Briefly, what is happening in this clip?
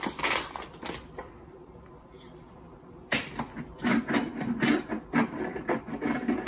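Stovetop moka pot being put together.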